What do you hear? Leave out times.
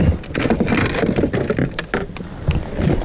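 Handling noise in a fishing kayak: irregular clicks, knocks and rustling as fishing rods and tackle are picked up and moved among the rod holders.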